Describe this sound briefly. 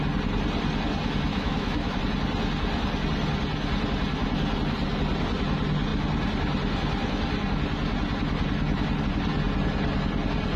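Engine of a homemade vehicle-mounted circular sawmill running steadily.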